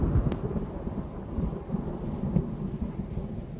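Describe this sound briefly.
Thunder.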